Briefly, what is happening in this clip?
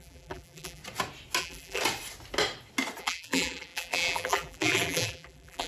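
Hard plastic clicks, knocks and rattles of a Brother RJ4030Ai mobile thermal printer being handled as its paper compartment is opened and loaded and its battery cover taken off.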